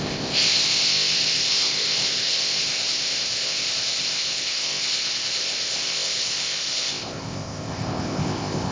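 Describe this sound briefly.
Rotary can-filling machine.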